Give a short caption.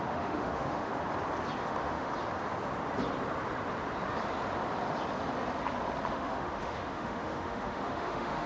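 Steady road traffic noise from passing cars and buses.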